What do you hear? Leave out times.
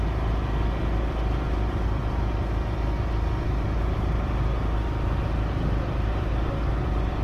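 A boat's engine running steadily while the boat is under way, under a constant rush of noise with a strong low rumble.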